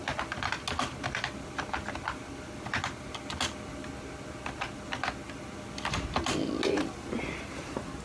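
Uneven keystrokes on a computer keyboard, sharp clicks a few a second with pauses, then a brief rustle of movement near the end.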